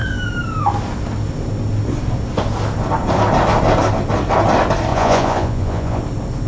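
A six-week-old kitten gives one high squeaky meow that falls in pitch. About three seconds in it scratches and digs in a litter box for a couple of seconds, a loud scratchy rustle.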